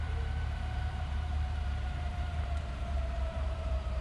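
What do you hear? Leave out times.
Off-road vehicle engines running slowly on a rough dirt track.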